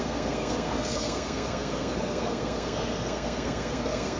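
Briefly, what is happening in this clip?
Steady background din of a busy exhibition hall, with a constant hum and distant chatter.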